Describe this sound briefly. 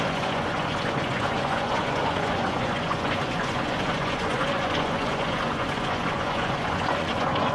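A pot of young jackfruit and chicken bubbling as it simmers in stock. A wooden spatula stirs it, making scattered light scrapes and knocks against the pot.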